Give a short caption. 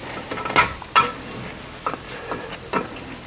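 A thin metal tool scraping and clicking in the rust-packed Allen-head screw recesses of a brake rotor's hub face, clearing out the rust and dirt. Irregular light clicks and scrapes.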